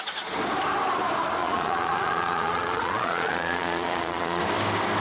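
Rescue airboat's engine and large fan propeller running, the pitch rising about three seconds in as it revs up.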